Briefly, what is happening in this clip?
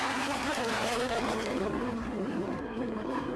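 F-16 fighter jet passing close in its takeoff climb with the afterburner lit.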